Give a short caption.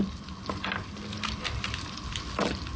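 Battered pejerrey fillets frying in oil in a pan, a steady sizzle, with sharp clicks of a utensil against a steel pot as butter goes onto boiled potatoes.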